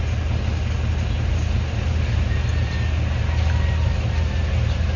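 An engine idling steadily: a low, even hum with no change in speed.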